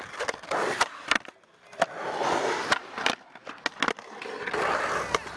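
Skateboard wheels rolling on concrete, broken by repeated sharp clacks of the board popping, flipping and landing.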